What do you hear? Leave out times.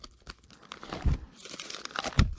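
Brown paper sleeves of 78 rpm records rustling and crinkling as a stack is flipped through by hand, with a few soft knocks as the discs bump together.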